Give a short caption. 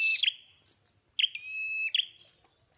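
Ashy tailorbird (Orthotomus ruficeps) singing.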